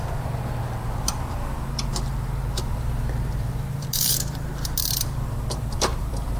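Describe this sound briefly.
Hand wrench working the threaded fitting of a braided stainless steel brake line: scattered metal clicks and several short bursts of rapid clicking as the fitting is turned tight. A steady low hum runs underneath.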